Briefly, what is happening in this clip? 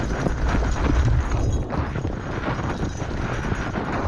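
Mountain bike riding fast down a rocky dirt singletrack: the tyres crunch over loose stones and the bike rattles constantly with each bump, with wind buffeting the microphone.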